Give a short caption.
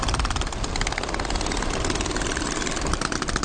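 Several mini bikes' small engines running steadily as a group rides along, heard from the rider's helmet with wind rushing over the microphone.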